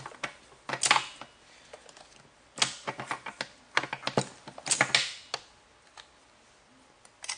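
Small metal parts of a 2005 Mazda 3 five-speed manual transmission clicking and clinking as they are handled and worked loose by hand, in several quick clusters of sharp clicks with pauses between.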